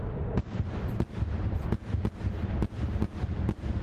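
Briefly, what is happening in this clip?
Daytime aerial fireworks going off overhead.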